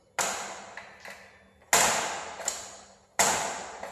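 Home-built trike's metal steering assembly swung from side to side, giving four sharp metallic knocks about a second and a half apart, each rattling away, with fainter clicks in between.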